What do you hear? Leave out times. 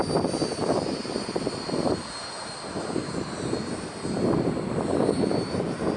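High whine of a micro RC P-38's twin brushed electric motors and three-blade propellers in flight, wavering up and down in pitch as the plane passes.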